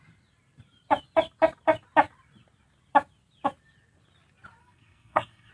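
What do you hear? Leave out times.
Shamo chickens clucking.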